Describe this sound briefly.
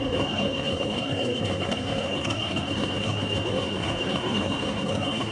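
English Electric Class 20 diesel locomotive's engine running steadily, with the class's high, constant turbocharger whistle over a low rumble.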